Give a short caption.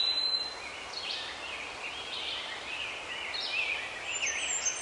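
Small birds singing and chirping.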